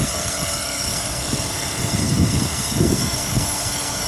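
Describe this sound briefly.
Align T-Rex 550E electric RC helicopter flying aerobatics: a steady high whine from the electric motor and drivetrain over the rush of the rotor blades. The pitch glides up and down as the helicopter passes and turns.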